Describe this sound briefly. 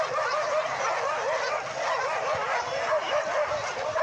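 Many dogs barking and yelping at once in a continuous, overlapping din.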